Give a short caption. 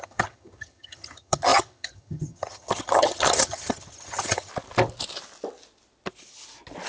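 Cardboard box of trading card packs being opened and the packs handled, in irregular crunching rustles and clicks.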